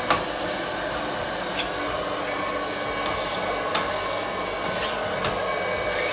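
Handheld household hair dryer blowing steadily on thin peel-and-stick wallpaper, heating it to stretch the paper and work out air bubbles. A few short clicks are heard along with it.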